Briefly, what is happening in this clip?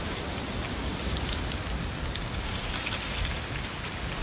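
Wind blowing through autumn trees.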